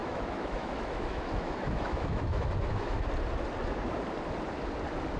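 Shallow river running over a bed of stones and boulders: a steady rush and babble of water.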